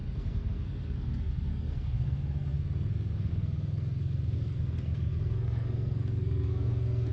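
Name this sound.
UTV engine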